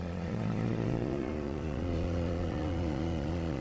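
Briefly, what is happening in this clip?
Outboard motor on a small boat accelerating away.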